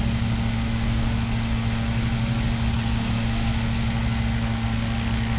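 Steady low drone of the RC powered hang glider's small motor running at low power before its takeoff run, under a constant high hiss.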